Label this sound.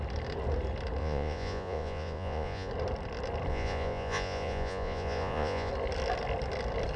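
bicycle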